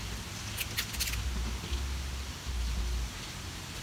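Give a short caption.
Rubber bands snapping onto a watermelon's rind as they are stretched around it.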